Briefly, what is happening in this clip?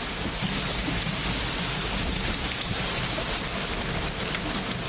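Log flume boat riding through its water channel: a steady rush of flowing and splashing water.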